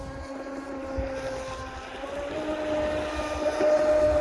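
RC speedboat's TP Power 4060 brushless motor and propeller whining at speed on a 4S lipo, one steady tone with overtones. About two seconds in the pitch rises slightly and the whine grows louder as the boat comes closer.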